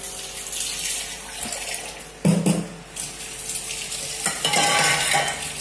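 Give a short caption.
Metal spoon clinking and scraping against a cooking pot of chicken sukka.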